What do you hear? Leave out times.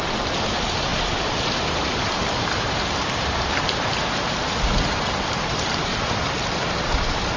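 Heavy rain pouring steadily onto a street, a constant even hiss with a few sharper taps of drops landing close by.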